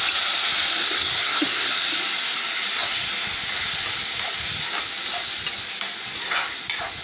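Masala paste sizzling and bubbling in hot oil in a kadai just after hot water is poured in, the hiss slowly dying down. In the second half a steel spoon stirs and scrapes against the pan with short clinks.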